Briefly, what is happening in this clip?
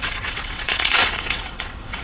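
Thin plastic packaging wrapper crinkling and rustling as it is pulled open by hand, in short irregular crackles.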